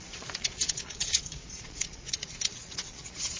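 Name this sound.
packaging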